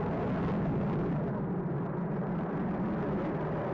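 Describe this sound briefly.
Eurofighter Typhoon's twin Eurojet EJ200 turbofans: loud, steady jet noise from the display jet in flight.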